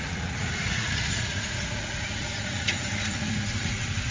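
Railway station background noise: a steady low hum, with a single faint click about three seconds in.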